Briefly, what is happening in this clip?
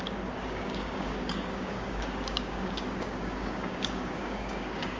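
Close-miked mouth sounds of a person eating curry and rice by hand: chewing with frequent short, wet clicks and lip smacks.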